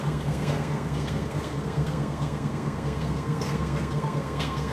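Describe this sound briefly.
Underwater treadmill running with a steady low machine hum. Water sloshes and splashes now and then as a dog walks through it on the submerged belt.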